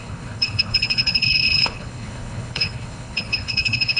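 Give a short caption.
Hobby RC radio transmitter beeping at each button press as its throttle sub-trim is stepped down.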